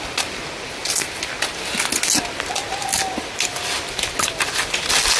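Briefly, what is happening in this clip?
Sugarcane rind being stripped off the stalk by hand: a series of sharp snaps and tearing cracks.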